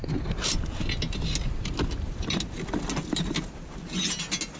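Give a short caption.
A metal tool knocking and scraping against rock, with irregular clinks.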